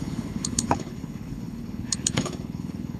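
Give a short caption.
A heavy cleaver chopping rohu fish on a wooden log chopping block.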